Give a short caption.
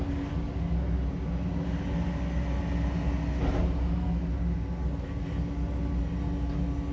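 SANY SY80U mini excavator's diesel engine and hydraulics running steadily as the machine swings and works its boom.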